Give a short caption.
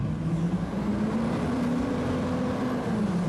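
Front-loading garbage truck working: its engine revs down, later revs up and falls back again.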